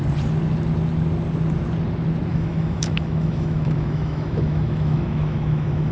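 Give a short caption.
A boat engine running steadily.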